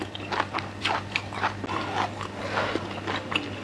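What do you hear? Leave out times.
Close-up chewing of crunchy miang kham mixed with red weaver ants.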